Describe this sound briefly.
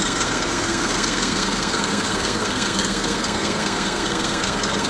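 Honda Civic's D16 four-cylinder engine idling steadily, with a fast, even light ticking over the drone. The owner suspects the engine of rod knock.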